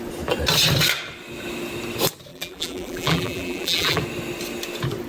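A few scattered knocks and clicks of kitchenware being handled, over a steady low hum.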